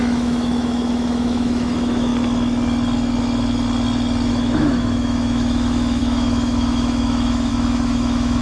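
Rheem heat pump outdoor unit running in heating mode: the compressor gives a steady hum under the condenser fan's rushing air. The system is likely overcharged.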